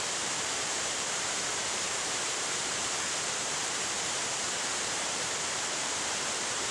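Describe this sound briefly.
Waterfall rushing: a steady, loud, even wash of falling water that does not change.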